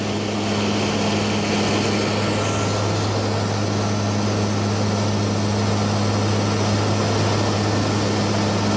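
Steady cabin drone of a CASA C-212 twin-turboprop in flight: a low, even propeller hum over a broad rush of engine and air noise.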